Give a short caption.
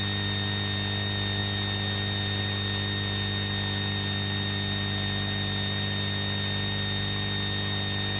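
Steady electrical mains hum with hiss and a faint high-pitched whine, unchanging.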